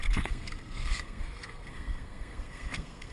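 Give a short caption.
Handling noise on an action camera as it is moved and set down.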